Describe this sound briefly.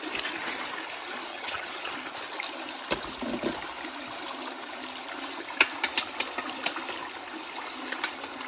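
Water trickling and running steadily.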